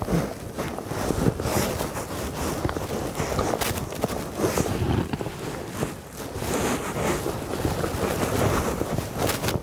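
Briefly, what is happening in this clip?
Wind buffeting the microphone, uneven and gusty, with a few brief clicks late on.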